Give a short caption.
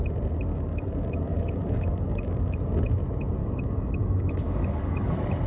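Steady low rumble of a car heard from inside its cabin.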